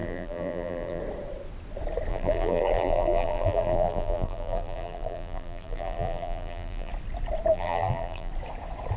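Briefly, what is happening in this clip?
River water heard underwater through a GoPro's waterproof housing: a muffled, swelling rush and gurgle, with a few dull bumps.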